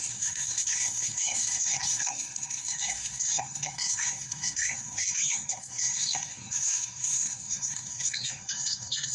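American bully dogs whining and yipping in quick, short, high cries as they play. Dry leaves crunch under paws and feet throughout. The cries die away in the last second or so.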